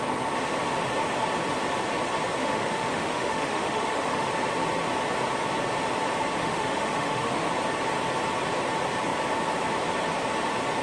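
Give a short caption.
EMC Isilon storage node booting up, its cooling fans running steadily: a rush of air with a steady high whine on top.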